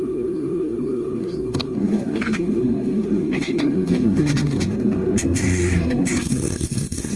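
Steel plates being handled and set in place on a steel slat table: scattered metal clinks and scraping, starting about one and a half seconds in over a steady shop hum.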